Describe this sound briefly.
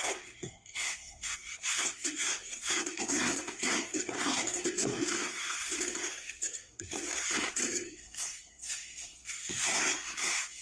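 Strickle bar scraping across freshly rammed moulding sand in a moulding box, striking off the excess to level the surface.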